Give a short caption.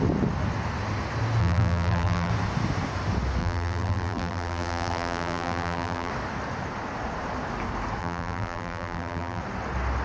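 Road traffic noise: a steady hiss of passing cars.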